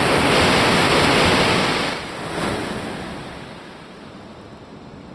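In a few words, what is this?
rushing noise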